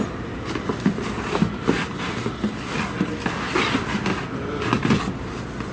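Handling noise as a cardboard cutout is propped upright on an office desk: scattered light knocks and rustles of cardboard against the desk and monitor.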